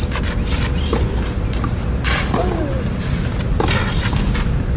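Tennis rally on a clay court: rackets striking the ball in sharp pops spaced about a second or more apart, over a steady low rumble. A short call with falling pitch comes just after the loudest hit, about halfway through.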